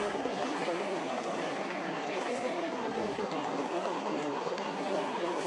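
Steady rushing of river current flowing past.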